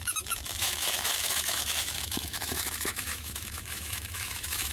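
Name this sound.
squeaky toy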